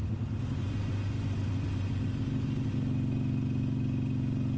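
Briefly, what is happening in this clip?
Harley-Davidson Iron 883's air-cooled V-twin running under way on the road.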